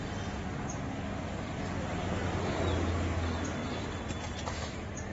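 Outdoor background ambience: a steady low hum and hiss, swelling a little midway, with a few faint, short bird chirps.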